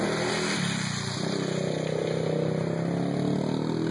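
Small youth ATV engines running and revving, their pitch rising and falling as the quads are ridden through mud.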